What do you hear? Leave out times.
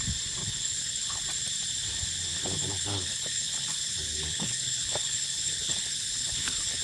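Steady high-pitched drone of insects.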